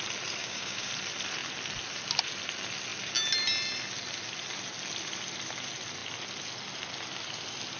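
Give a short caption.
Chicken breasts sizzling in oil in a frying pan, a steady hiss.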